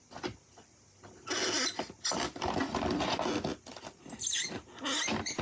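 Hobby knife blade scratching and scoring into toy packaging: short, irregular scrapes that start about a second in, after two faint clicks.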